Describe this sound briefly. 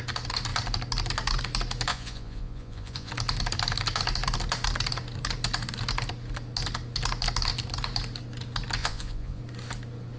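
Fast typing on a backlit computer keyboard.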